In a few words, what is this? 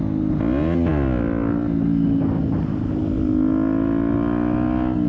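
motorcycle engine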